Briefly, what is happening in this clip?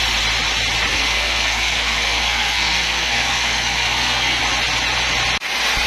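Band sawmill running steadily as its blade cuts lengthwise through a mahogany log: a constant hiss with a low hum beneath.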